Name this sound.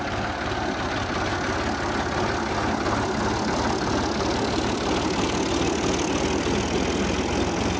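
tractor engine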